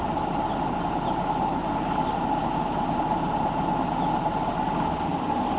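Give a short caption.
A car being driven: steady engine and road noise with a constant hum.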